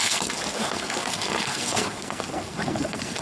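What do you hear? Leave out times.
Choppy sea water slapping and splashing against a plastic fishing kayak's hull in irregular knocks.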